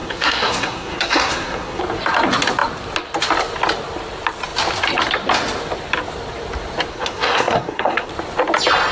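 Irregular metallic clicks, taps and rattles of quick-release rigging pins, their lanyards and connector plates being handled and fitted into line array speaker cabinet rigging, with some brief rustling of hands on the cabinets.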